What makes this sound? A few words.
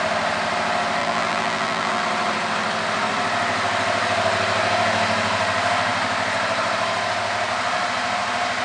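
motorcycle engine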